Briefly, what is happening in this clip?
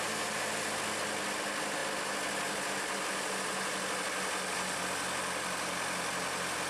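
A crane's engine runs steadily while it hoists a load.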